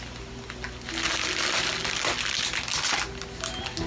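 Clear plastic packaging bag crinkling as it is handled, starting about a second in and dying down near the end.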